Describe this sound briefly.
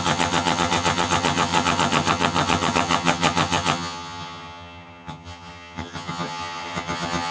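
Massed machine-gun fire: several guns firing long bursts together in a dense, rapid rattle.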